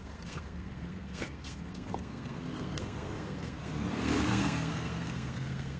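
A motor vehicle passes close by: its engine sound swells about three and a half seconds in and then eases off. Under it is a steady low hum with a few scattered clicks and taps.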